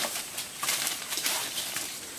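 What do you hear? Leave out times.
Leaves and twigs of a mabolo tree rustling and shaking as a bamboo fruit-picking pole with a net at its tip is worked among the branches.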